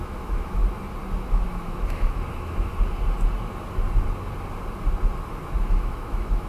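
Steady low rumble of road and engine noise inside the cabin of a car driving at speed.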